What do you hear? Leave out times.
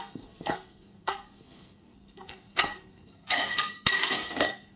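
Dishes and cutlery clinking and knocking against each other in a kitchen sink during hand washing-up, with water splashing.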